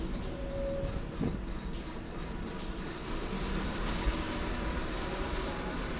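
Cabin noise of a Scania K230UB city bus under way: its rear-mounted Scania DC9 five-cylinder diesel running with a low rumble, mixed with road noise and scattered clicks and rattles from the body and fittings.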